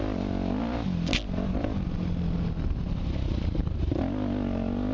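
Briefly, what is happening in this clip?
Yamaha YZ250F dirt bike's single-cylinder four-stroke engine running under constantly changing throttle, its pitch rising and falling over and over.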